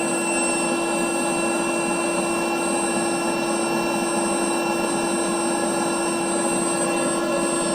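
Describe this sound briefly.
Einhell Pressito PXC cordless hybrid compressor running steadily in its high-volume inflation mode, a constant motor hum with a whine above it, filling a latex balloon through the wide hose.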